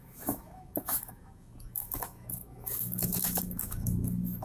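A small cardboard retail box being handled and opened by hand: scattered light rustles, scrapes and taps of the cardboard. A faint low hum sits underneath from about three seconds in.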